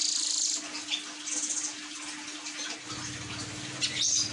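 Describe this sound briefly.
Caged blue nuthatch calling.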